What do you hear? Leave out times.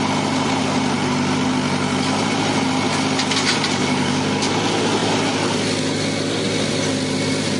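Diesel engine of a JCB 3DX backhoe loader running steadily at constant speed while the backhoe works.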